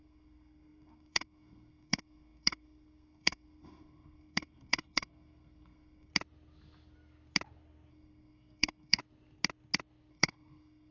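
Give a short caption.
Computer mouse clicking about eighteen times at irregular intervals, some clicks in quick pairs, over a faint steady electrical hum.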